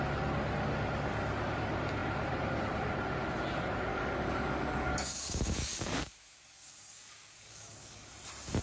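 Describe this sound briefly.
Laser tube-cutting machine running with a steady mechanical hum.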